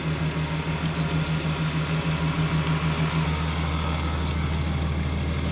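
A car engine idling steadily with a low pulsing note. The deepest part of the sound grows stronger about halfway through.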